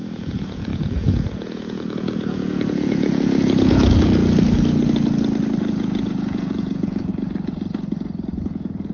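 Radio-controlled aerobatic model plane's engine running as the plane comes in low over the runway, growing louder to its peak about three and a half seconds in and then slowly fading.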